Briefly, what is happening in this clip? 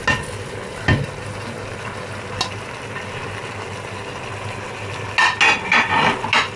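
Chicken and sliced vegetables sizzling steadily in a frying pan while a wooden spoon stirs them.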